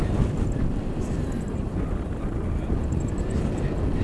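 Wind rushing over the microphone of a camera flying with a paraglider: a steady low rumble of buffeting air.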